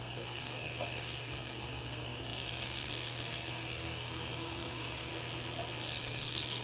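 Flex-shaft rotary handpiece running with a rubber abrasive wheel against a gold bezel, smoothing the metal around a sapphire without scratching the stone. A steady low hum under a gritty hiss that grows louder twice, about three seconds in and again near the end.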